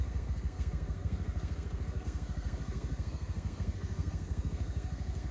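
Motorcycle engine running steadily, heard from the rider's seat, its exhaust beat an even, fast pulse with no rise or fall in revs.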